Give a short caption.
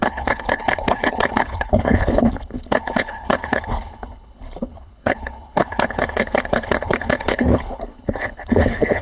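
Airsoft rifle firing on full auto.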